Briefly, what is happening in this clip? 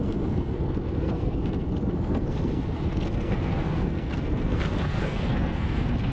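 A fishing boat underway at sea, its engine and hull noise running steadily under heavy wind buffeting on the microphone, with brief sharper knocks or slaps scattered throughout.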